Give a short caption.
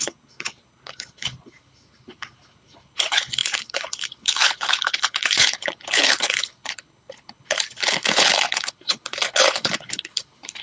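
Baseball trading cards being flipped one after another, a string of light card clicks that grows quicker and louder.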